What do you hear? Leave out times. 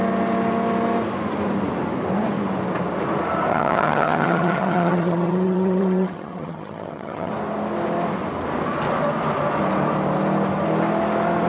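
Subaru WRX STI's turbo-swapped 2.0-litre flat-four under hard acceleration, heard from inside the cabin.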